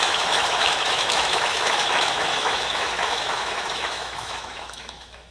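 Audience clapping in a round of applause, holding steady and then dying away over the last couple of seconds.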